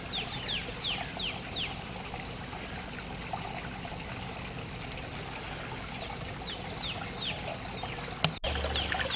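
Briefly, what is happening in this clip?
Garden fountain water trickling and splashing steadily.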